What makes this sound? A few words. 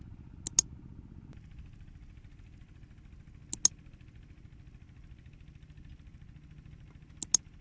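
engine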